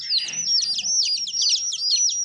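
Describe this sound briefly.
Baby chicks peeping in a dense, continuous chorus of rapid, high, falling cheeps.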